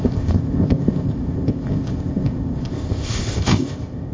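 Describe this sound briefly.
Car cabin noise: low engine and road rumble.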